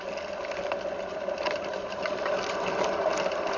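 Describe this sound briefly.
Mountain bike riding over a leaf-covered dirt trail: a continuous rattle and rolling noise, broken by many sharp knocks from bumps.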